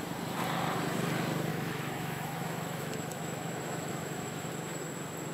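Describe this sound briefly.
A steady low hum over a background hiss, with a faint constant high-pitched whine.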